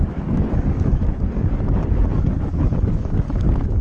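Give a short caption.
Wind buffeting the microphone and a mountain bike's tyres and frame rattling over a loose, rocky trail during a fast descent. The noise is heavy and full of small knocks.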